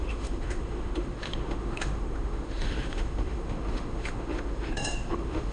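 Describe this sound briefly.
Close-miked eating of grilled pork belly in mala sauce, bitten off bamboo skewers: wet chewing, smacking and crunching, with many small irregular clicks.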